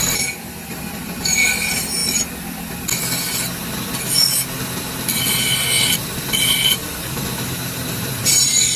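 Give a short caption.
Belt-driven grinding wheel running with a steady hum while a cast metal fries-cutter frame is pressed against it, giving repeated short bouts of high scraping and squealing as the casting's rough edges are ground off.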